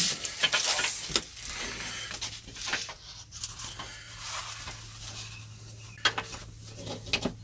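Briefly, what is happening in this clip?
Soft rustling of toilet paper rolls being handled, with scattered light clicks and taps as spring-loaded roller rods are pushed into the rolls and the rolls are snapped into plastic toilet paper holders.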